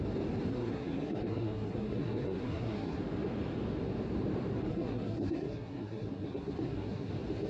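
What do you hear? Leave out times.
Streetcar running along its track: a steady running noise with a few short clicks along the way.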